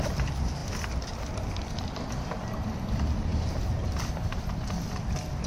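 A stroller rolling along a paved path: a steady low rumble from the wheels, with scattered light clicks and steps.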